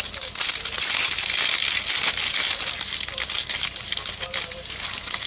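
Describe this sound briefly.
Gold foil wrapper of a Panini Gold Standard basketball card pack crinkling as it is torn open by hand.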